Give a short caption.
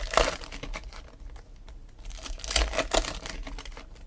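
Shiny plastic-foil wrappers of 2017 Donruss Optic Baseball card packs crinkling and tearing as they are ripped open by hand, with cards handled in between.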